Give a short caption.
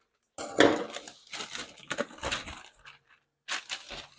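Parchment paper rustling and crinkling as it is cut to size, in three bursts with short pauses between.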